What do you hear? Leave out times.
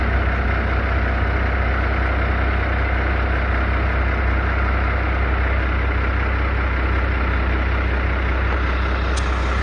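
International 5.9 L six-cylinder diesel engine of a 1992 International 4700 dump truck idling steadily, a constant low drone.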